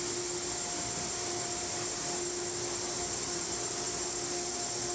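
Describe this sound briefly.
Amtrak P32 locomotive standing in the station.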